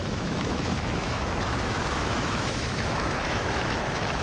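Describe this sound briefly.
Wind buffeting the microphone of a skydiver's camera while descending under an open parachute: a loud, steady rush of air, heaviest in the low range.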